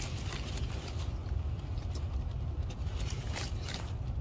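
Leaves and twigs brushing a handheld phone, giving scattered light clicks and rustles over a steady low rumble on the microphone.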